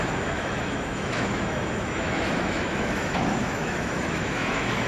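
Urban street ambience: a steady din of traffic and construction, with a few short knocks, the loudest about three and a half seconds in.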